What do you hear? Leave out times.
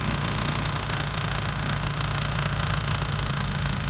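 Huter SGC 6000 snow blower's petrol engine running steadily, freshly started warm.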